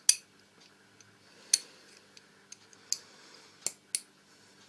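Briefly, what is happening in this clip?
Sharp metallic clicks and taps of the safety lever being pressed back into the slide of an MP-654K air pistol and worked by hand, coming at irregular intervals.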